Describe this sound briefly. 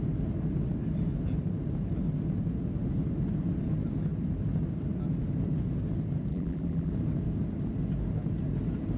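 Boeing 737-800 cabin noise during the takeoff roll and climb-out, heard from a window seat over the wing: the CFM56 engines at takeoff power make a loud, steady rumble.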